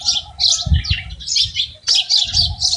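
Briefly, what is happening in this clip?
Several small birds chirping in quick, dense bursts.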